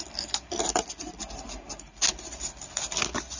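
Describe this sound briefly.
Small plastic wrappers crinkling and tearing as they are peeled open by hand. The sound comes in irregular bursts of rustling and short snaps, with quiet gaps between them.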